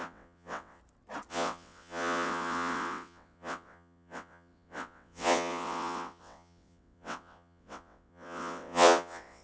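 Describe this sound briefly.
Gila monster hissing.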